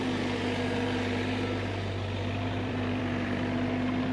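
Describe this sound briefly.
Bobcat E35 compact excavator's diesel engine running steadily, its pitch wavering briefly a few times.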